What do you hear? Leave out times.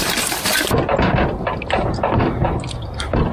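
Footsteps crunching through dry grass and twigs, with irregular crackles and snaps.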